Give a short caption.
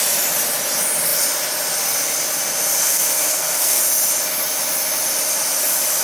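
Gas torch burning with a steady loud hiss as its flame heats bronze metalwork.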